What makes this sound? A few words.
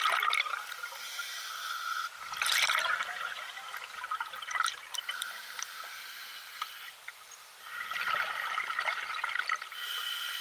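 water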